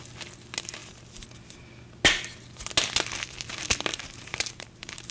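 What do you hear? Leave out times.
Hands crushing and crumbling soaked white chalk-like blocks coated in green powder. Crisp crunching and crumbling comes in clusters, broken by sharp loud cracks as pieces snap, over a faint low steady hum.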